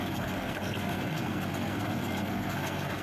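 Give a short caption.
Farm tractor's diesel engine running steadily as it tows and drives an Aambal mini round baler baling rice straw.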